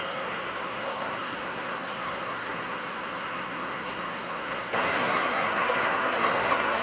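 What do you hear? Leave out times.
Diesel engines idling steadily in three takes. First a quieter engine runs.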